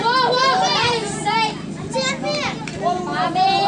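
Several voices shouting and calling over each other during a football game, high-pitched and overlapping throughout.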